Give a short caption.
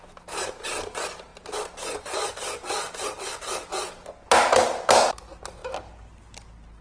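A raw potato being grated on a handheld plastic grater.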